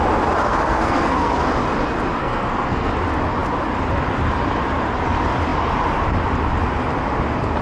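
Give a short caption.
Outdoor city street ambience: a steady wash of traffic noise.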